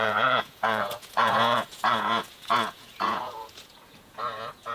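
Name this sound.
geese; frying pan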